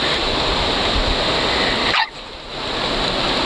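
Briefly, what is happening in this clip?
Steady rush of river water flowing over rocks.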